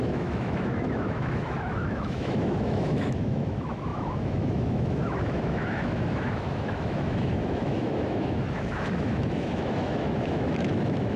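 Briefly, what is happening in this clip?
Steady wind rushing over the microphone of a skydiver's camera.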